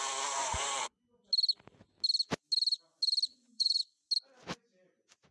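Recorded bumblebee buzzing, which stops about half a second in, followed by a cricket chirping: six short, high chirps at a steady pace. A sharp click comes near the end.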